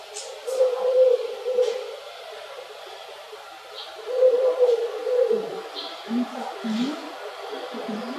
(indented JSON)
{
  "title": "вулиця Трудова, Костянтинівка, Донецька область, Украина - тайный разговор",
  "date": "2019-06-08 11:41:00",
  "description": "Шум ветра, воркование голубей и голоса двух собеседниц\nЗвук: Zoom H2n и Boya 1000l",
  "latitude": "48.54",
  "longitude": "37.69",
  "altitude": "104",
  "timezone": "Europe/Kiev"
}